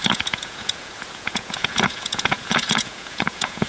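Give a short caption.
Mountain bike clattering down a rough dirt trail: irregular knocks, clicks and rattles from the bike jolting over roots and stones.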